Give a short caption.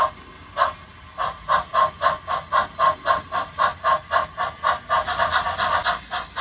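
Sound-equipped HO scale model steam locomotive chuffing as it pulls away with its train.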